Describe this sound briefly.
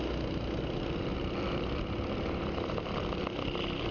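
Honda Cadet kart's single-cylinder four-stroke engine running at speed on track, its revs rising and falling repeatedly through the laps.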